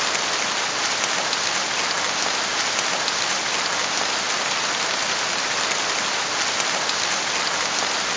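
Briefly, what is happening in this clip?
Steady rain splashing onto a wet tiled porch floor, a dense, even hiss of drops.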